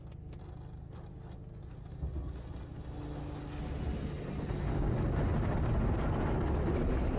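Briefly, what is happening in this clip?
AUTEC AES-260 in-bay automatic car wash at work, heard from inside the car: spinning cloth brushes and water spray scrubbing over the body and windows.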